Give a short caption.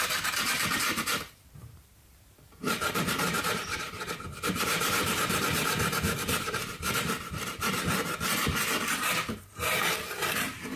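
Grip tape along a skateboard deck's edge being sanded by hand, a continuous gritty rasp of rubbing strokes.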